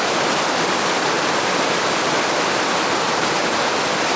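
River rapids rushing, a steady, even noise of flowing water that cuts in suddenly just after the start.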